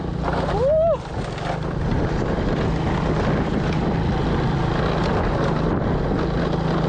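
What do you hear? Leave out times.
Small motorcycle engine running under way, its pitch shifting with the throttle.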